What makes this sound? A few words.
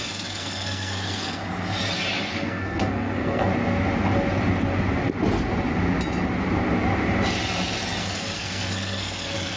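circular saw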